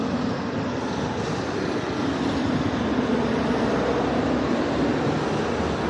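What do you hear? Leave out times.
Steady outdoor rumble of engine and traffic noise.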